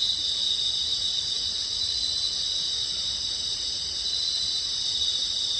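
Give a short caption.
Night chorus of crickets and other singing insects.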